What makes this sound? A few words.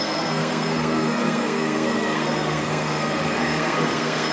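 vacuum cleaner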